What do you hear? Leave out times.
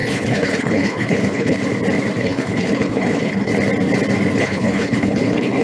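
A large car engine running steadily.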